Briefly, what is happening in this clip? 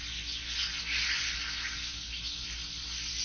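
Fish frying in a pan of hot butter and oil, with a steady sizzle over a low hum.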